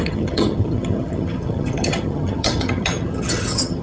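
Plastic LEGO plates and bricks clicking as they are pressed together and handled: a handful of light, separate clicks, with a short scuff of plastic on the table near the end.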